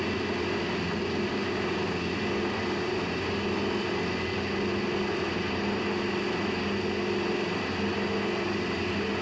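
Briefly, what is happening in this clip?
Home-made band saw driven by a 4 kW spindle, running steadily with a constant whine as its rusty blade cuts through a block of reclaimed polystyrene.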